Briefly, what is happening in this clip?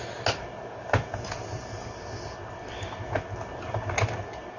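Small screwdriver clicking and tapping as screws are worked out of an Acer Aspire V3-574 laptop's plastic bottom case.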